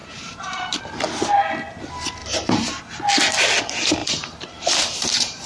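Hands working an iPad's cardboard retail box: the lid rubbing and sliding off, rustling and scraping, with sharp knocks about two and a half seconds in and again about five and a half seconds in as the tablet is lifted from its tray.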